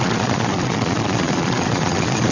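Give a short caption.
M2 Browning .50-calibre heavy machine gun firing long sustained bursts.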